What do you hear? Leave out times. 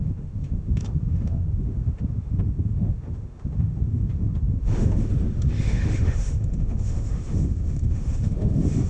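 Wind buffeting the microphone on an open boat: a dense, low rumble that rises and falls. A few brief higher-pitched noises break through.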